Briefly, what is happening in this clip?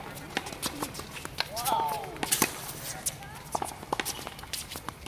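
Tennis balls struck by rackets and bouncing on a hard court in a practice rally: sharp pops at irregular intervals, a few much louder than the rest.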